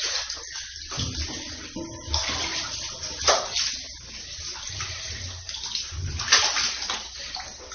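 Water moving and splashing in a bathtub as a person shifts about in it, with a steady watery hiss and two sharper splashes about three and a half and six and a half seconds in.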